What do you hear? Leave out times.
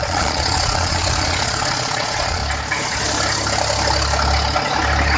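Mahindra paddy thresher running steadily with the engine that drives it: a continuous mechanical noise with a low, uneven rumble underneath.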